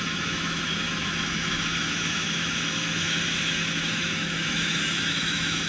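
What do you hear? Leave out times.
Vintage combine harvester running close by, a steady hum with a whirring, hissing layer over it and no change in speed.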